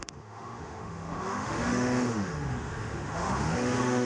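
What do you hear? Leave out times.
Ski-Doo snowmobile engine revving up and down over and over as the sled is ridden through deep snow.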